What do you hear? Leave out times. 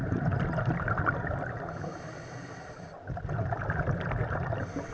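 Scuba diver breathing underwater through a regulator.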